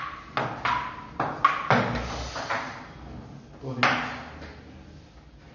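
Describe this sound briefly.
Table tennis rallies: the ball clicking back and forth off the table and the paddles in quick runs of hits, with short pauses between points.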